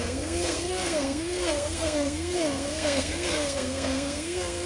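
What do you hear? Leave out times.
Small petrol grass-cutting engines running.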